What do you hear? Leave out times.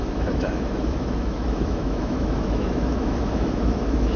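Steady rumble and hiss of a vehicle on the move, with a few faint clicks.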